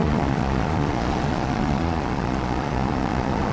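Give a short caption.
BNSF diesel locomotives running as they slowly pull a grain train past, with engine pitch slowly shifting.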